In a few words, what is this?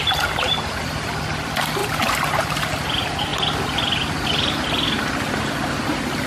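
water splashing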